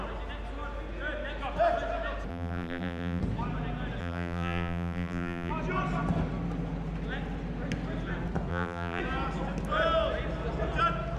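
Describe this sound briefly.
Pitch-side sound of a football match: men's voices calling and shouting on and off, with a few short thuds of the ball being kicked.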